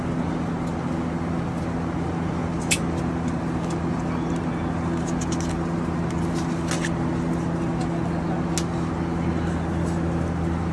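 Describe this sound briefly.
Airliner cabin noise: a steady rush of engine and airflow with a constant low hum. A few short clicks and rustles come from the paper menu being handled and its page turned.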